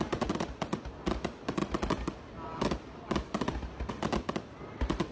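Aerial fireworks going off in a rapid, continuous salvo: many sharp bangs and crackles a second, with a few heavier bursts standing out about a second in and again near the middle.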